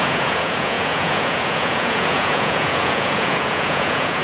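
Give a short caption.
Fast-flowing creek rushing over rocks and small cascades: a steady, full rush of water.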